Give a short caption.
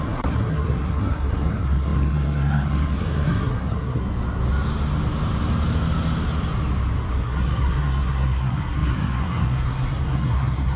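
Large diesel mining haul trucks running and driving past, a steady low engine drone.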